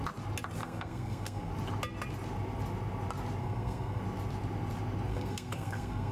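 A ladle knocking and scraping against a saucepan and small wooden soup bowls as miso soup is served, a scatter of light clinks and knocks over a steady background hum.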